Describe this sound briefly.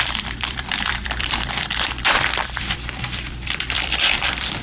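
Paper wrapper of a 1990-91 NBA Hoops trading-card pack being torn open and crinkled by gloved hands: a run of crackling with a few louder rips.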